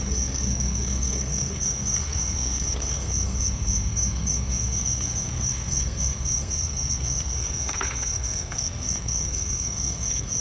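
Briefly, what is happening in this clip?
Field insects trilling without a break, a high, fast-pulsing chirr that holds steady throughout, with a few light clicks of a spoon against a metal bowl.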